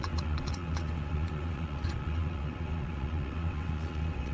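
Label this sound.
machinery hum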